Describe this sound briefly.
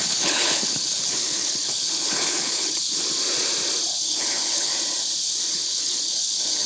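Steady high-pitched chorus of insects.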